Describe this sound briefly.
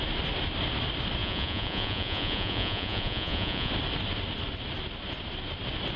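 Steady, loud rushing noise of a commercial kitchen range, with a low rumble, as steamed barbecue pork buns sear in hot oil in a steel skillet over a gas burner.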